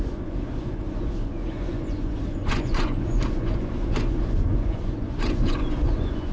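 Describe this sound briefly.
Steady low rumble of wind on the microphone and tyres rolling on asphalt while riding a bicycle.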